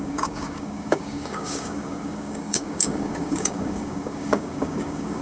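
A few light clicks and taps from handling a paintbrush at the easel and palette, the sharpest about halfway through, over a low steady hum.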